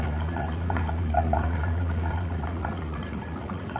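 Hot water poured in a thin stream from a gooseneck kettle onto coffee grounds in a cone dripper, the coffee trickling into a glass server below, over a steady low hum. The pour stops near the end.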